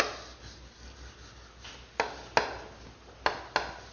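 Chalk drawing on a chalkboard: five sharp strokes, each starting with a tap of the chalk on the board and trailing off in a short scrape. The strokes come about a fifth of a second in, then in a cluster of four in the second half.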